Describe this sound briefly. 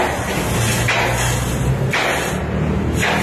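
Stick (arc) welding on a steel tank, a continuous sizzle and crackle over a low steady hum.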